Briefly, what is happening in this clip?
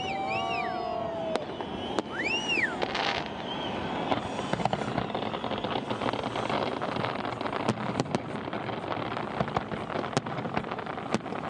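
Fireworks bursting in a continuous dense barrage, crackling with many sharp pops throughout.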